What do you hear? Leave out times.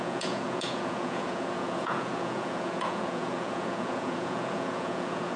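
Steady electrical hum from the welding setup.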